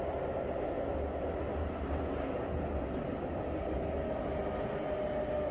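Interior running noise of an SMRT C151 metro train car in motion: a steady rumble of wheels on rail with a faint steady whine.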